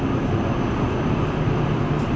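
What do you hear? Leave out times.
E7-series Shinkansen heard from inside the car while running at low speed.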